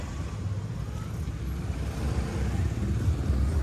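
Motor vehicle riding slowly along a street: a steady, uneven low rumble of engine and road noise.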